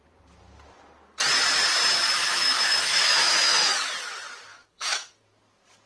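Electric drill boring into a wooden block with a Forstner bit, running loud and steady with a high whine for about two and a half seconds, then spinning down. A short brushing sound follows as the wood shavings are swept off.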